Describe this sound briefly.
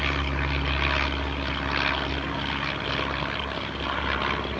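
Vintage single-engine propeller light aircraft flying overhead, its piston engine droning steadily.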